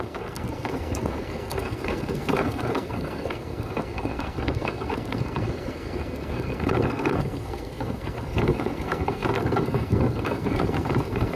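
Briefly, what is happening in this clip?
A bicycle being ridden: steady rattling and fast clicking from the chain and frame over continuous tyre and road noise, with a few louder jolts.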